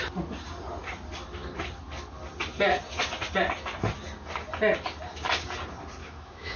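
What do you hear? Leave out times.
Soft, low talking to a dog in brief snatches, with scattered light knocks and a faint steady low hum underneath.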